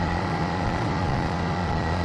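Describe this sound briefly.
Steady machine hum made of several level pitches.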